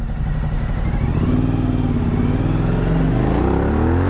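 Suzuki V-Strom 1000's V-twin engine pulling under way, its pitch rising in the second half as the motorcycle accelerates.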